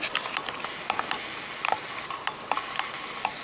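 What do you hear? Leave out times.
Fingers handling a small cardboard retail box with a plastic window: over a dozen light, irregular clicks and taps.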